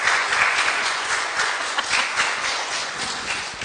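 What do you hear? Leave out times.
Congregation clapping.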